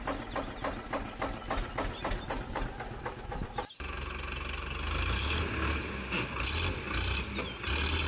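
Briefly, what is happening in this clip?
Tractor engine starting.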